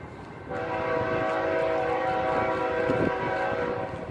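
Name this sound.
train horn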